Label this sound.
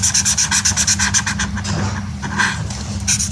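marker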